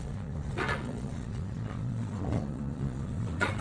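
A patient pushing up and climbing off a padded treatment table, with a few short rustles and knocks from the vinyl padding and the paper sheet. A steady low hum runs under them and stops near the end.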